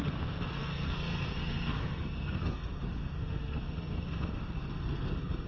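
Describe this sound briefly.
Motorcycle engine running steadily while riding on a gravel road, with tyre noise and many small ticks from the gravel, and wind over the microphone.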